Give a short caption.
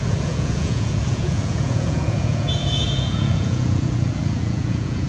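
Steady low rumble of road traffic.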